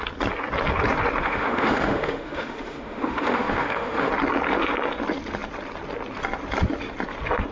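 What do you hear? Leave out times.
E-mountain bike rolling over a rough stony and grassy singletrack: uneven tyre noise that swells and fades, with frequent short clattering clicks from the bike.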